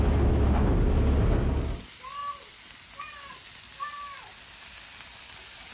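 Boat running at speed, a steady low rumble from its 225 hp outboard with wind and rushing water. About two seconds in it cuts to the quieter, even sizzle of fish frying on a gas barbecue grill and hotplate, with three short chirps in the middle.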